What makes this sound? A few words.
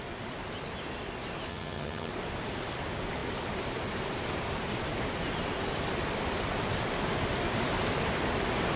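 noise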